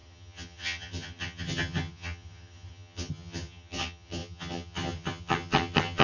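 Hammer driving nails into soft wood: a few light taps, a pause, then a steady run of blows at about four a second that grow louder near the end.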